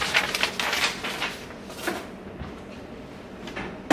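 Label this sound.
paper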